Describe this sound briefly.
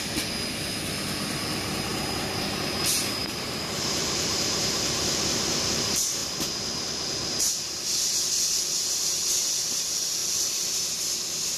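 Wide belt sander for metal running steadily.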